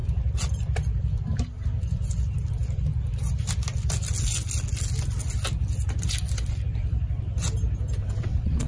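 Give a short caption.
Potato and onions being peeled and sliced by hand against a boti, a fixed upright curved blade.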